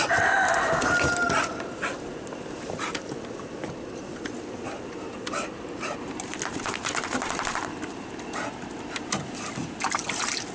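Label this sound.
dog splashing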